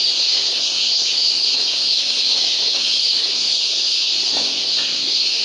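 A crowd of chicks cheeping together in a dense, continuous high-pitched chorus, with single sharper peeps standing out now and then.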